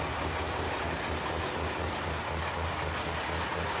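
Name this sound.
truck engine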